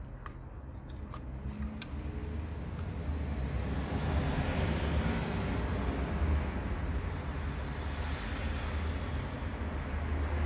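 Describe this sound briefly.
Scattered light clicks and taps of a plastic pry tool and fingertips working the ribbon-cable connectors on a laptop motherboard, over a steady low rumble.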